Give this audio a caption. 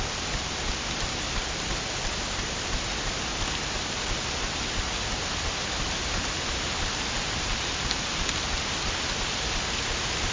Soundscapes > Nature
2025 09 08 01h55 Gergueil in combe de poisot - Vorest valley ambience
Subject : Ambience recording of the forest. Inside a "combe" (bottom of valley) forest. Microphone was under a bolder/rock with a tree ontop a few meters from the path. Date YMD : 2025 September 08, 01h55 Location : Gergueil 21410 Bourgogne-Franche-Comté Côte-d'Or France. Hardware : Zoom H2n XY mode. Small rig magic arm. Weather : Rain. Processing : Trimmed and normalised in Audacity. Zoom was set at 6gain, added a little in post. Notes : Nothing of significance, I don't hear many animals sadly. There is a thunderstorm and heavy rain in the recording.
21410, ambiance, ambience, combe, Cote-dor, country-side, field-recording, forest, France, Gergueil, H2n, nature, night, rural, Tascam, valley, XY, Zoom